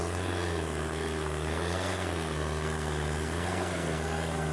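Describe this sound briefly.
Sonalika 750 tractor's diesel engine running hard under load, pulling a double harrow. It stays loud and steady.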